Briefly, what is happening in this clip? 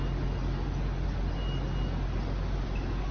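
Steady low rumble of the background noise in a large, hard-surfaced station concourse.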